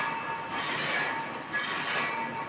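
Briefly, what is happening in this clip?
Automatic shuttleless wire mesh weaving loom running.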